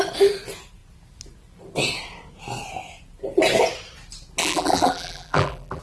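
A child coughing in about six short, separate fits spread over a few seconds.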